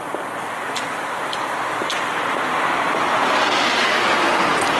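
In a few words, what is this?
footsteps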